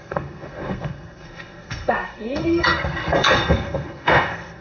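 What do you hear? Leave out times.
Ceramic bowls knocking and clinking against each other as flour is tipped from a small bowl into a large mixing bowl.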